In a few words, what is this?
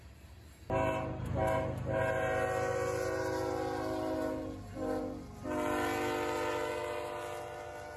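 train horn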